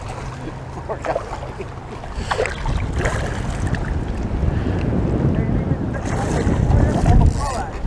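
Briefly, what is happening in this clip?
Wind buffeting the microphone over choppy water lapping around a wading angler.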